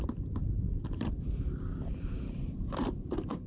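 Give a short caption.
Scattered sharp clicks and knocks from fishing tackle and a metal jig being handled aboard a wooden outrigger boat, over a steady low rumble.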